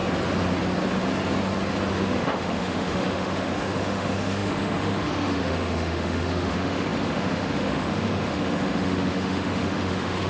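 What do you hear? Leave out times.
Diesel engine of heavy farm machinery running steadily at a constant pitch, a low even hum under a loud wash of mechanical noise.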